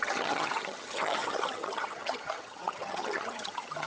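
Water splashing and lapping around a swimmer moving through a lake, in small irregular splashes with a louder one about a second in.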